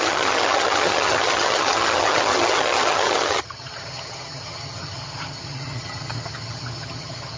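River water rushing and splashing over shallow rapids, which cuts off abruptly about three seconds in. A quieter, low, steady hum follows.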